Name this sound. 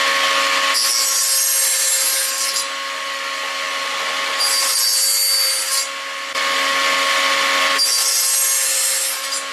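table saw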